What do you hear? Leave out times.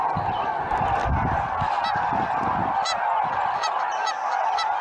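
A large flock of geese honking.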